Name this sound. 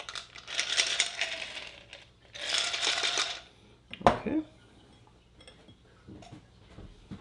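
ice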